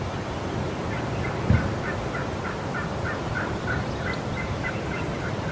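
Gould's wild turkeys calling: a long run of short, evenly spaced notes, about three a second, with a single low thump about one and a half seconds in.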